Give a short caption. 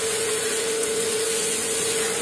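A steady, unchanging hum on a single pitch, held throughout over a faint background hiss.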